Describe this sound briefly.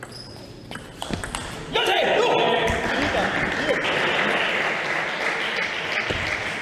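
Table tennis ball clicking off bats and table in a rally.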